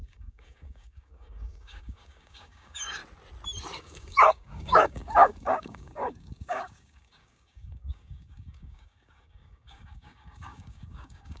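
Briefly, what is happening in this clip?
Canine barking in three quick runs of four to six barks each, with some high wavering yelps just before each run.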